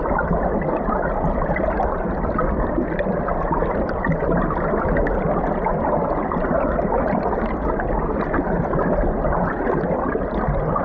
Meramec River, Valley Park, Missouri, USA - Meramec River Valley Park
Hydrophone recording of Meramec River at Valley Park
Missouri, United States